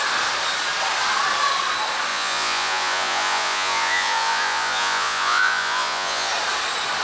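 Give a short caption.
Electric bumper cars running on a metal-floored rink: a steady hissing rumble of motors, wheels and the overhead pole pickups on the ceiling grid, with one brief sharp knock late on.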